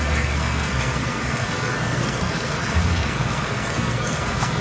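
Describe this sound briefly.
Water running from a kitchen faucet into a sink.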